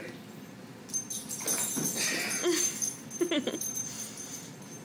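Border collie giving a few short, excited yelps in play, loudest a little past halfway.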